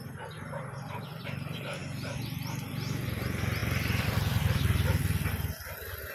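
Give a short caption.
Golden retriever on a leash moving and nosing through undergrowth.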